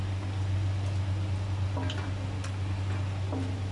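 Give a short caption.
Wooden spatula stirring a thick stew in a stainless steel pan, with scattered scrapes and light taps against the metal, over a steady low machine hum.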